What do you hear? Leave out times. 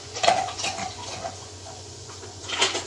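A Borzoi eating from a stainless steel bowl: irregular clicks and taps as the dog's mouth works in the metal bowl.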